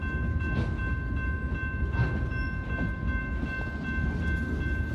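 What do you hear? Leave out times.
Freight train flatcars rolling past with a steady low rumble, joined by a constant high-pitched ringing tone.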